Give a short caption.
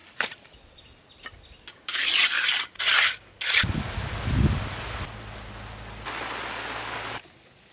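Stones clattering and rattling as a load of river rocks is tipped from a metal wheelbarrow onto a pile.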